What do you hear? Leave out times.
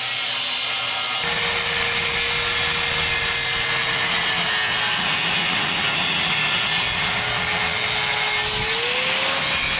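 Angle grinder with a cut-off wheel cutting through steel chassis frame, a steady motor whine over the hiss of the cut that sags and recovers as the wheel bites.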